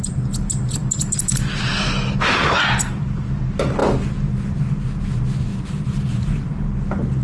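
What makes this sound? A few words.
scissors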